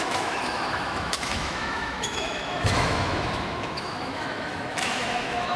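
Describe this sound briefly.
Badminton being played in a large echoing sports hall: repeated sharp racket strikes on a shuttlecock and short squeaks of shoes on the court mat, over steady background chatter.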